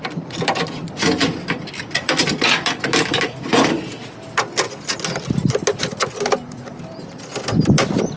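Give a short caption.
Thin aluminium sheet panel being handled and pressed into place under a roof overhang.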